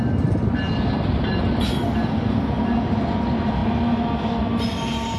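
Union Pacific SD70AH-T4 diesel locomotive and a trailing diesel unit passing close by, their engines running steadily with the wheels rolling on the rail.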